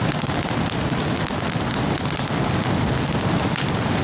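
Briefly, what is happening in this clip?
Fire crackling: a steady hiss with frequent sharp pops and snaps.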